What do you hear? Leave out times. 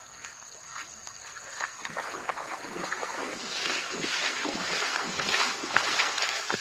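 A person wading fast through a shallow stream, water splashing with each stride in two louder spells.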